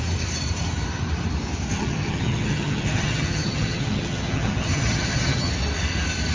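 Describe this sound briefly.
Hopper cars of a Union Pacific rock train rolling past, a steady loud rumble of steel wheels on the rails.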